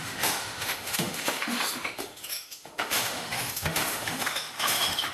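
Dense clattering and clinking of hard objects, many sharp clicks in quick succession, cutting off abruptly at the end.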